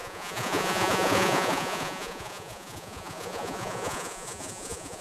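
Surf breaking and washing up a sandy beach, the wash swelling loudest about half a second in and again, more softly, around three and a half seconds in.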